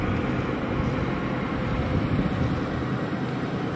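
Steady, even roar of flight-line engine noise with no clear pitch.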